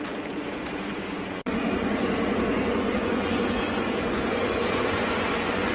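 Lionel O gauge three-rail model train running on its track: wheels rolling with a steady hum. The sound breaks off for an instant about one and a half seconds in and comes back louder.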